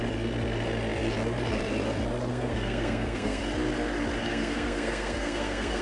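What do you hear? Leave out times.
WORX WG779E.2 40V cordless lawn mower running as it is pushed across grass: a steady drone from the electric motor and spinning blade.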